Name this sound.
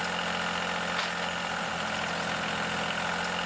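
diesel engine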